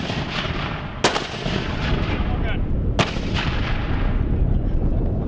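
Mortar tubes firing: four sharp reports, the first right at the start and the last near the end, over a steady low rumble.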